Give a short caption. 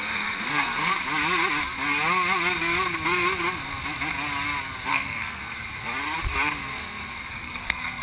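Vintage 125cc two-stroke motocross bike engine racing under load, its pitch repeatedly climbing and dropping as the rider works the throttle and gears, with wind rush on the helmet camera.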